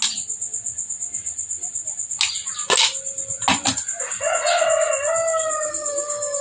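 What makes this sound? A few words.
rooster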